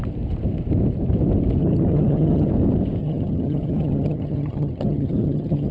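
Mountain bike rattling and knocking over rough dirt trail at speed, with wind buffeting the GoPro's microphone.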